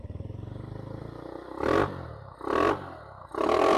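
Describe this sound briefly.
Honda CB125 single-cylinder four-stroke motorcycle engine idling.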